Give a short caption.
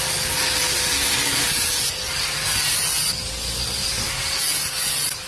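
Bosch angle grinder with a thin cutting disc cutting sheet metal.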